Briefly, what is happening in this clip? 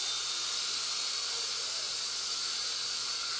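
Dental handpiece with a bur running against an exposed tooth root, preparing a root-resorption defect.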